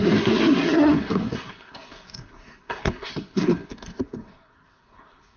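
Handling noise from a camera being picked up and moved: a loud rubbing rumble for about a second and a half, then several light clicks and knocks as it is set back in place.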